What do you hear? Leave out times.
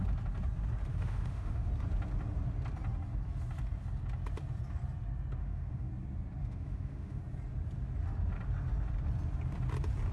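Steady low tyre and engine rumble heard from inside a car's cabin as it drives slowly over rough, milled asphalt, with a few faint clicks.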